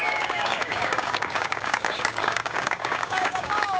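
A large crowd applauding: many hands clapping fast and densely, with voices calling out over it at the start and near the end.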